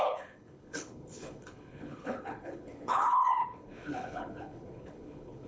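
Women's voices as they bite into and chew scotch bonnet peppers. A short rising cry comes right at the start, a few brief hissing sounds about a second in, and a loud hummed vocal sound about three seconds in, before it goes quiet.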